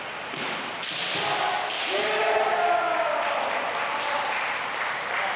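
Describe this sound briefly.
Kendo sparring.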